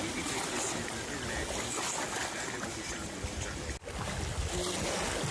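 Wind buffeting the microphone over small waves lapping against a rocky lakeshore; the sound drops out for an instant about four seconds in.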